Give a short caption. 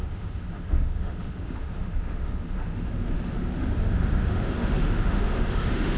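City bus passing close by.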